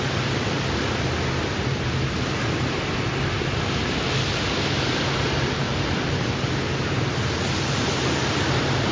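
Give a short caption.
Ocean surf and wind, a steady hiss.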